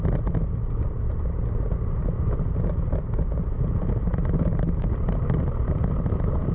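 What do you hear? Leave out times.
Steady wind rumble and engine noise picked up by a camera on a moving motorcycle, heaviest in the low end.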